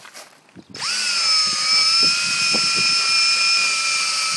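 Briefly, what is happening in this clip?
Cordless drill spinning a rubber hog buffing wheel against tyre rubber to buff out a cut.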